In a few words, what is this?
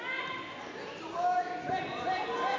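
buzzer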